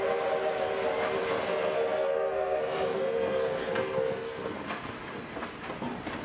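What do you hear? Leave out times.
A train's passenger cars rolling past with wheels clicking and rattling over the rail joints.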